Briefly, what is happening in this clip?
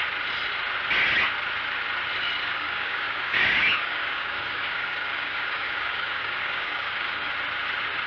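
An engine running steadily at the circle sawmill. Over it come a few short, louder sounds of a cant hook working a big pine log on the carriage.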